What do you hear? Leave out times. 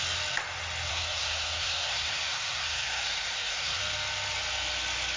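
Battery-powered caulking gun's motor running steadily as it pushes a triangular bead of urethane windshield adhesive onto the frame.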